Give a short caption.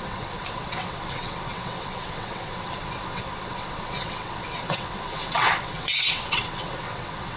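Light metal clicks and taps from handling a thin pressed-steel toy part and a steel rule on a steel bench block.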